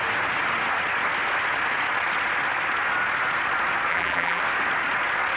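Studio audience applauding, a steady wash of clapping.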